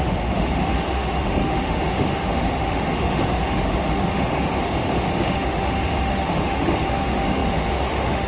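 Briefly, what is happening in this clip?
E233-7000 series electric train running at steady speed: a continuous rumble of wheels on rail with a faint steady whine over it, loudness even throughout.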